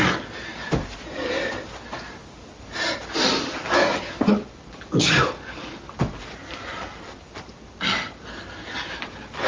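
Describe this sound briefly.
Burpees done without rest.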